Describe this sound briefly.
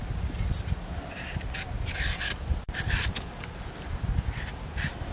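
A large knife blade shaving the skin off a daikon radish.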